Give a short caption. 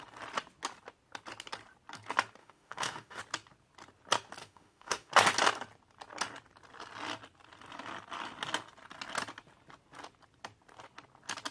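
Plastic and die-cast toy cars and a toy truck playset being handled and rummaged through: scattered clicks, clatters and rustling.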